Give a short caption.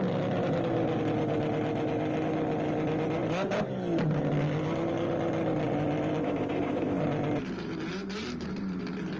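Triple-rotor 20B rotary engine of a drag car idling loudly with a lumpy idle, its pitch wavering up and down.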